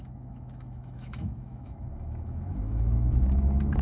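Car engine running, heard from inside the cabin as a low steady hum that grows louder about three seconds in, with a few faint clicks.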